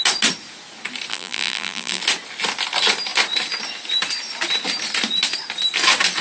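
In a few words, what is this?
squeegee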